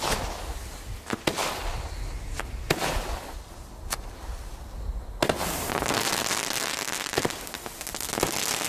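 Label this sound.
firework battery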